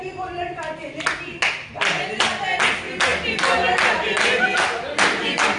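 Hand clapping in a steady rhythm, about two to three claps a second, starting a little over half a second in, with a voice carrying on between the claps.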